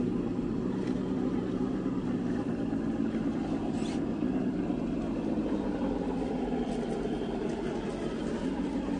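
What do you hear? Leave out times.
Electric motors and gearboxes of RC rock crawlers whining as the trucks crawl over rocks, the pitch wavering with the throttle and the sound slowly growing fainter.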